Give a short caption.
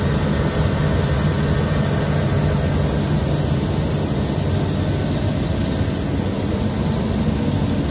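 Large gear-milling machine running steadily as its form cutter mills the tooth gaps of a module-20 gear wheel: a loud, even mechanical noise with a low hum.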